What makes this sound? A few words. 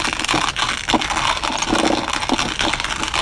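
cord handling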